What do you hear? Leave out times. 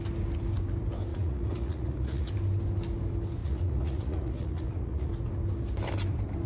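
Steady low room hum with a faint steady tone, under scattered light clicks and scrapes from handling at a desk.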